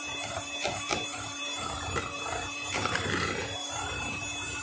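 Electric hand mixer running steadily, its beaters whipping thick cream in a bowl, with occasional sharp knocks as the beaters hit the bowl.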